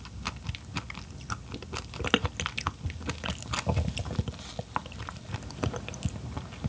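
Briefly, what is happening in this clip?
Close-miked eating of king crab: chewing and biting with many sharp, irregular crackles and clicks.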